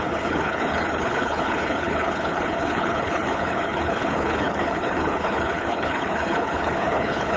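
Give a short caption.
Borewell drilling rig's engine running steadily and loudly, with a constant whine over it.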